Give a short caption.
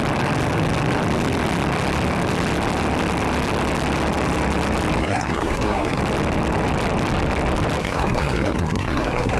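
Racing go-kart's small engine running hard at close range, heard from a camera mounted on the kart, mixed with wind rushing over the microphone. The sound is loud and steady, with no clear rises or breaks.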